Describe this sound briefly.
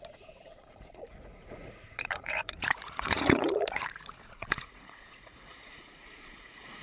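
Shallow surf washing around a waterproof action camera held at and below the surface.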